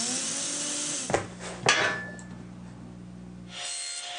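Hitachi 10.8 V cordless drill/driver running as it drives a screw into a metal drawer slide, its motor spinning up and stopping a little over a second in, followed by two sharp clicks. Near the end a table saw starts running with a steady tone that slowly falls.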